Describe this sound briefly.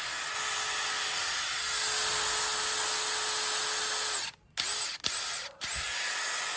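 DeWalt DCF809 20V brushless impact driver spinning free with no screw to drive, giving a steady motor whine.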